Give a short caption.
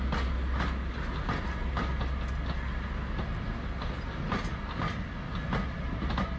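Heritage diesel locomotive and train passing.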